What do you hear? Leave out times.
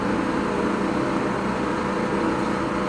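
A high-pressure drain jetter runs steadily, driving water through its hose and turbo drill nozzle to clear a blocked house rainwater pipe.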